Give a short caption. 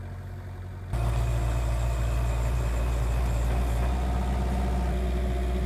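Diesel engines of a Kubota KX027-4 mini excavator and the truck it is loaded onto, running steadily.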